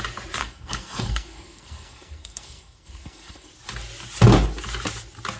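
A dry microfibre cloth wiping the plastic cyclone housing of a Dyson V15 cordless vacuum: soft rubbing and small plastic handling knocks, with one louder thump a little past the middle.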